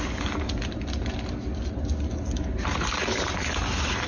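Plastic bag of shredded cheese crinkling as it is handled, with a louder stretch of rustling about three seconds in and a short click near the end.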